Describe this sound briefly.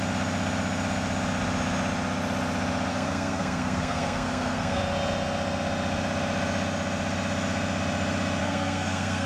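Case CX330 excavator's Isuzu six-cylinder turbo diesel engine running steadily while the boom, arm and swing are worked.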